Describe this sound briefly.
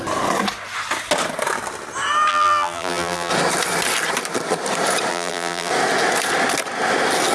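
Skateboard wheels rolling over concrete, with sharp clacks of the board popping and landing during tricks.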